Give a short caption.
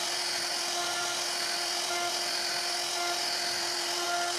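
CNC router spindle running at high speed as its bit carves a relief pattern into a wooden panel: a steady whine with the cutting noise wavering in a regular rhythm.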